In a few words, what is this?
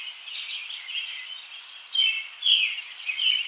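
birds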